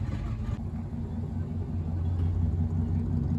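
Low, steady rumble of a lowered late-1950s station wagon's engine through its side exhaust pipes as it rolls slowly past at low revs, growing louder about one and a half seconds in.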